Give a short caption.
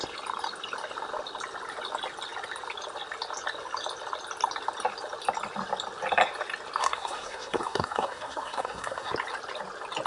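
Water of a small stream trickling and running steadily, with a few knocks along the way.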